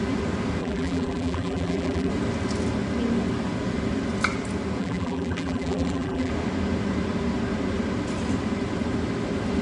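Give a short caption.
Sliced meat and onion frying in a nonstick pan: a steady sizzle over a low hum, with a few light clicks and scrapes of the spatula and utensils.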